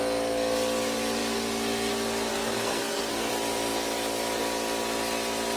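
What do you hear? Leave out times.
Texture hopper gun spraying thinned texture mud onto a ceiling, a steady hiss of compressed air over the constant hum of the air compressor's motor.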